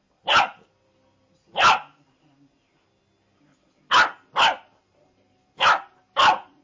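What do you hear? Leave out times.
Puppy barking.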